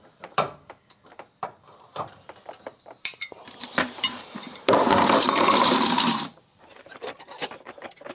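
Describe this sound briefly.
Metal tool clinks and clicks under a car while the fuel tank is being drained into a plastic bucket.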